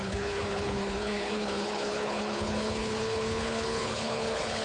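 Turbo-diesel engine of a 1998 Dodge pulling truck held at full throttle under load as it drags the sled, a loud, steady drone and whine whose pitch creeps slowly upward in the second half.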